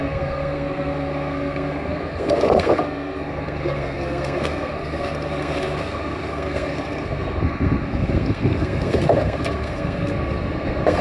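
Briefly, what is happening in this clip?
Timberpro 840B forwarder running, its engine and hydraulics giving a steady note with a steady whine over it. Several sharp knocks come through.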